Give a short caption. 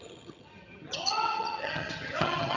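Live basketball game sound: a ball dribbling and bouncing on a hardwood court, with short impacts, amid the voices of players and spectators.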